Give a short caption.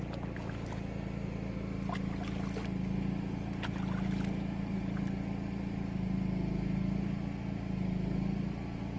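A motor running steadily, its hum throbbing slowly and evenly, with water sloshing and splashing in a basin as a small dog is washed in it.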